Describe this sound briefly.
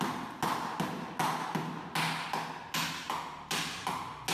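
Small hammer striking, fixing cut-out wooden letters to a painted signboard.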